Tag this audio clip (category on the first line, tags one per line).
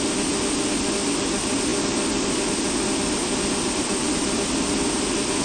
Soundscapes > Nature
alice-holt-forest
artistic-intervention
data-to-sound
Dendrophone
field-recording
natural-soundscape
nature
phenological-recording
sound-installation
soundscape
weather-data